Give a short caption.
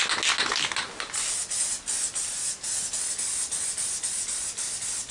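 Aerosol spray paint can.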